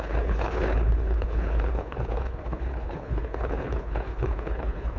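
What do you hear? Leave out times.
Rain pattering densely on a car's windshield, heard from inside the cabin over a steady low rumble from the slow-moving car.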